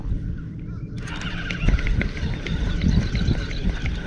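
Spinning reel being cranked to bring in line after a bite, its handle and gears giving irregular clicks that grow busier about a second in, over a steady low rumble.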